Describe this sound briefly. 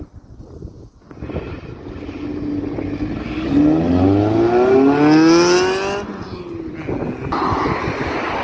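Cars driving past on a road, engines and tyres running steadily.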